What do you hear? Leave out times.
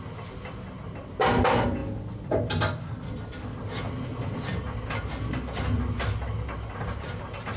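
Upper wheel of a Rikon 10-326 14-inch bandsaw being turned by hand, with light clicking and a low hum from the wheel and blade as the blade's tracking is checked.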